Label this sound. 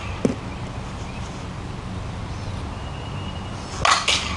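softball bat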